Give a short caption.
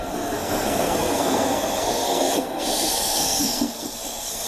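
Rake of British Pullman coaches running past at speed: a steady rumble and rush of wheels on rail, with the sound changing abruptly a few times as the shots cut.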